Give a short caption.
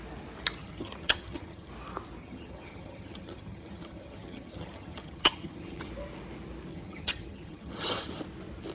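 Close-up chewing of a mouthful of rice and curry.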